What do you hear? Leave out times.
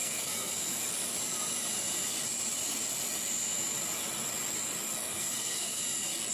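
CNC knife cutting machine running while it cuts leather: a steady rushing mechanical noise with a high whine over it.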